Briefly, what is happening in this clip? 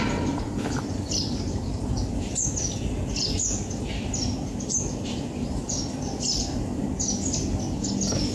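Birds chirping, many short high calls throughout, over a faint steady low hum.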